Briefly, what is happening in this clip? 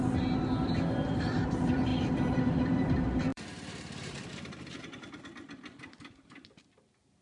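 Loud steady drone of a vehicle on the road, heard from inside the cab, with a constant low hum.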